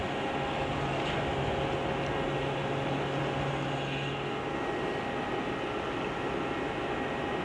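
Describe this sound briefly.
Steady hum of a berthed ferry's engines and generators, several steady notes over a noisy bed.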